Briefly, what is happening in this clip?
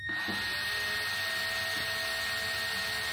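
Milwaukee cordless screwdriver running steadily, driving screws into the base plate of a wingtip light.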